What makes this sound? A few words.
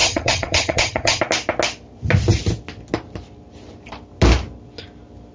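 spice shaker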